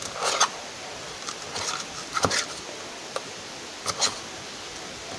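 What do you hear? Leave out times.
Metal spoon stirring a stiff flour-and-water dough in a stainless steel bowl: faint, irregular scrapes and light clicks of the spoon against the bowl.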